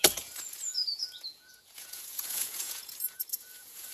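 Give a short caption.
Wood being chopped.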